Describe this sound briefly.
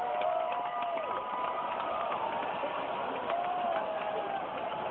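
Arena crowd cheering and shouting for a wrestler's ring entrance, heard in a muffled, dull-sounding recording from the stands.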